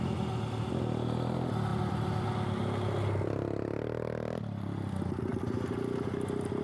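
Dirt bike engine running as the bike rides off, its pitch rising about three and a half seconds in, then settling into a steady, fast-pulsing note.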